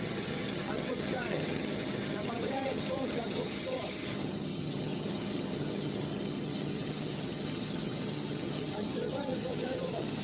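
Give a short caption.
Plasma spray gun running.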